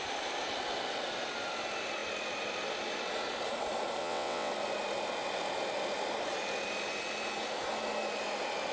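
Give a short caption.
Merax FE-50 magnetic base drill running steadily while its cutter bores through steel plate, with a motor whine that wavers slightly in pitch under the cutting load.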